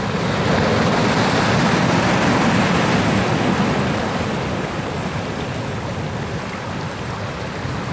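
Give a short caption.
Sea surf washing against a rocky shore.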